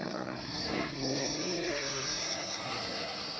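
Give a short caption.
Electric Mikado Logo XXtreme radio-controlled helicopter flying aerobatics: the rotor blades buzz and the motor whines, with the pitch sweeping up and down again and again as it swoops, climbs and passes overhead.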